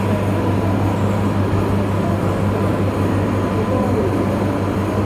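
Mains-powered transformer coils of a science-museum transformer exhibit humming steadily at a low pitch, starting as the switch is pressed and held.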